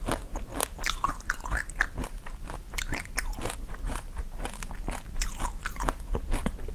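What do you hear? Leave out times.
Close-miked eating: crisp crunching bites and chewing of a frozen treat, many sharp crunches in quick succession.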